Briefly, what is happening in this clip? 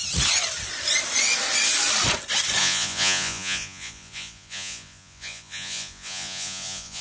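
Radio-controlled cars' motors whining as they speed up and slow down across the grass, with a number of sharp knocks from jumps, landings or bumps.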